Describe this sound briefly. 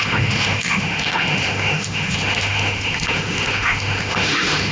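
Kitten chewing and licking a piece of melon: faint, quick wet clicks and smacks, over and over.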